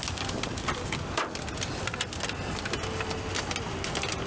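Inside a moving car: steady road and engine rumble with irregular sharp taps, several a second, from scattered raindrops striking the windshield and roof.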